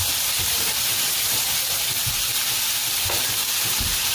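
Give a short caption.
Vegetables sizzling steadily in a stainless steel pan under a freshly added heap of shredded cabbage.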